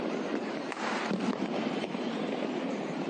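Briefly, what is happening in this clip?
Many fireworks and firecrackers going off at once, blending into a steady crackling din with sharp pops all the way through.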